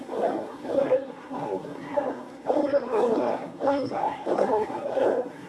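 A large dog vocalising in a steady run of short, low grumbling calls, a little more than one a second.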